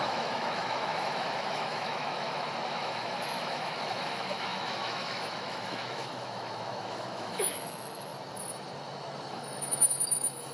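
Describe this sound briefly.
Steady road and engine noise of a car driving on an elevated expressway, heard from inside the cabin.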